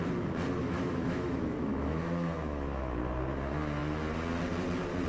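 Bajaj Pulsar RS200 single-cylinder engine with a loud exhaust, ridden hard inside a road tunnel. Its pitch rises and falls as the throttle is opened and eased.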